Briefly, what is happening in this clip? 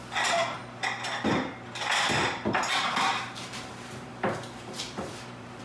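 Dishes and cookware being handled on a kitchen counter while plating up.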